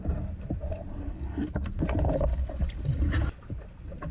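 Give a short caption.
Underwater sound from a diver's camera: low rushing water movement with irregular clicks and knocks as a spearfisher swims and handles a speargun.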